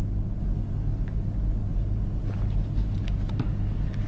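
Steady low background rumble, with a few faint clicks in the second half.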